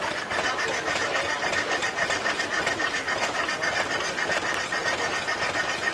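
Model three-cylinder vertical marine steam engine running steadily on steam, with a fast, even mechanical clatter from its cranks and valve gear over a steady hiss.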